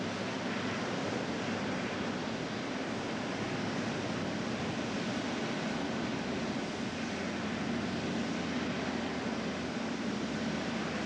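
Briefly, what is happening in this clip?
Jet airliner engines running at taxi power: a steady rushing noise with no pauses.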